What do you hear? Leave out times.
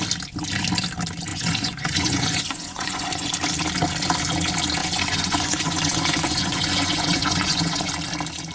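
Waterfall pouring.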